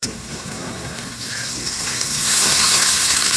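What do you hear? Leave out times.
Marinated oxtails sizzling and spitting as they sear in hot oil in a nonstick pot.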